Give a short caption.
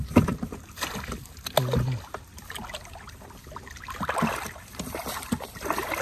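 Muddy water sloshing and splashing irregularly as hands and arms grope through the mud of a shallow ditch for fish.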